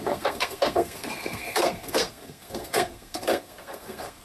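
Lightweight shower stall panels knocking and clacking as they are handled and pressed together: a run of sharp separate knocks, the loudest four coming between about two and three and a half seconds in.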